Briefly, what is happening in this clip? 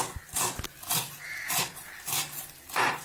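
Chef's knife chopping green amaranth leaves on a wooden cutting board.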